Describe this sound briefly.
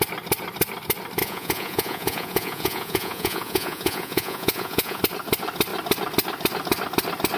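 A 12 hp single-cylinder stationary diesel engine running steadily, each firing stroke a distinct knock in a fast, even beat.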